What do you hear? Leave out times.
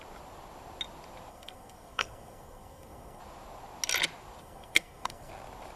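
Scattered sharp mechanical clicks and clacks, about seven of them.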